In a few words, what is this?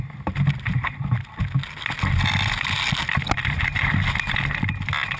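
wind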